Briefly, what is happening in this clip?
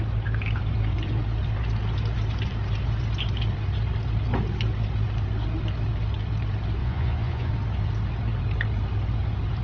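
Urad dal vadas deep-frying in a pan of hot oil: a steady bubbling sizzle with scattered small crackles, over a low steady hum.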